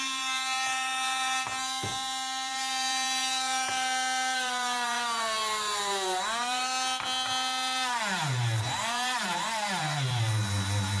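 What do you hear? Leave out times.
Cordless rotary tool with a small brush wheel scrubbing rust off a steel knife blade.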